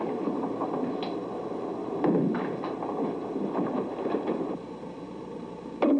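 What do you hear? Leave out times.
A steady low rumbling drone, with a few brief louder swells.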